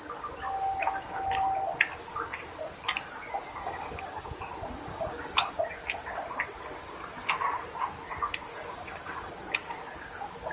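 Fingers mixing rice and fried vegetables on a stainless steel plate, making faint, irregular clicks and soft taps against the metal.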